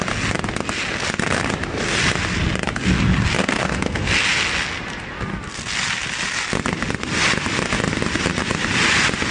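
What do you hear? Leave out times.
Aerial fireworks display at full pace: a loud, dense barrage of shell bursts going off in quick succession.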